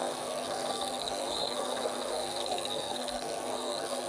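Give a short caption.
Night-time wildlife chorus.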